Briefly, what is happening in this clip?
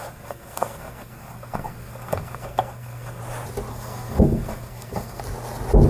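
Thinsulate insulation rustling and crinkling as it is handled and pressed into the van's bare metal wall.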